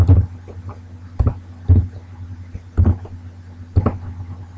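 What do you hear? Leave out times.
Computer keyboard keys being typed in irregular bursts, each keystroke a sharp click with a dull low thud, over a steady low electrical hum.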